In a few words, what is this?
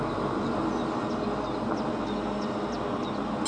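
crossing bell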